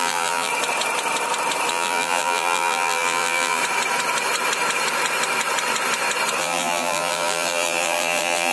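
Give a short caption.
Nissan Sentra engine idling with a steady knocking rattle from a worn connecting-rod bearing.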